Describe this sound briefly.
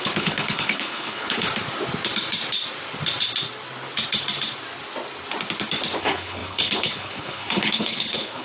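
A wooden mallet tapping a chisel into a dry tree stump, chipping away the wood.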